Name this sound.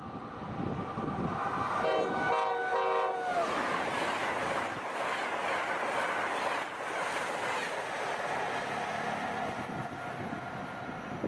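train horn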